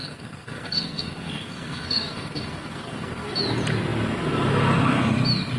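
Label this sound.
vehicle engine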